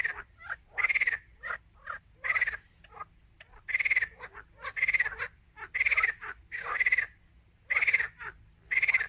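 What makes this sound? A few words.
frog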